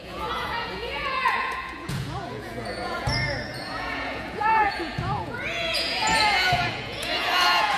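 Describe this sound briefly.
A volleyball rally in a reverberant gym: the ball is struck a few times with dull thuds, and sneakers squeak on the hardwood floor. Players and spectators call out throughout.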